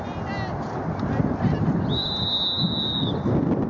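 A referee's whistle blown once in a long, steady blast about two seconds in, lasting just over a second. Geese honk briefly at the very start.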